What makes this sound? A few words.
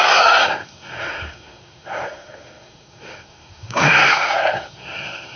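breathing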